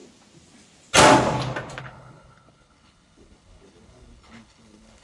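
Two shots from a 9mm Canik pistol, about four seconds apart. Each dies away over about a second.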